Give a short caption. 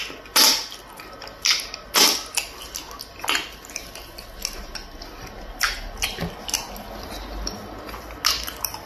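A person chewing meat and soup eaten by hand, with scattered short, wet mouth smacks and clicks.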